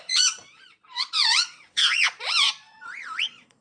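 Indian ringneck parakeet giving a run of high, squeaky chattering calls. There are several short phrases, each swooping up and down in pitch.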